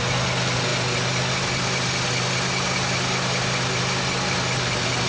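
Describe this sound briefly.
Front wheel hub of a 2003 Pontiac Grand Am GT spinning under engine power with the car on stands: a steady running drone with grinding from the worn front hub bearing.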